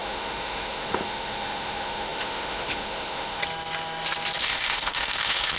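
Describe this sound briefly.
Trading-card pack wrapper being torn open and crinkled by hand.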